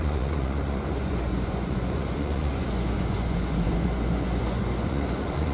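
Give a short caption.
Engine and road noise heard from inside a restyled LiAZ city bus.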